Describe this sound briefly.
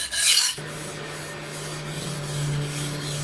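Steel knife blade being rubbed with an abrasive in back-and-forth strokes.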